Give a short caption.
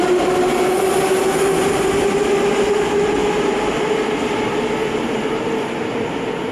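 An 81-717.5M 'Nomernoy' metro train accelerating out of the station, its traction motor whine rising steadily in pitch over the rumble of the cars.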